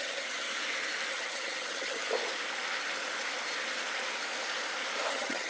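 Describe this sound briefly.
Chopped vegetables cooking in a large aluminium pot with a steady sizzling hiss.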